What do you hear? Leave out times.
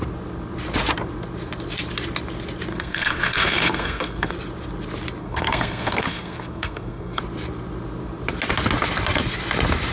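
Old paper documents being handled: dry vintage sheets rustling and crinkling in the hands in irregular bursts with quieter pauses between.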